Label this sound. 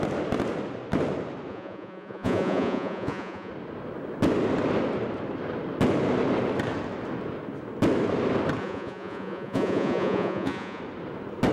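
fireworks cake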